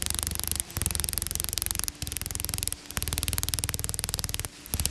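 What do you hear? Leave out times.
Folding knife working a wooden stake.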